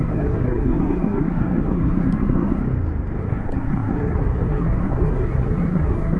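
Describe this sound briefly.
Motorcycle engine running while riding along a street, heard from on the bike.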